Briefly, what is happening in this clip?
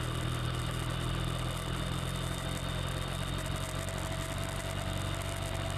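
Motorcycle engine running at a steady, even pace while the bike rides along a dirt track, heard from a camera mounted on the bike.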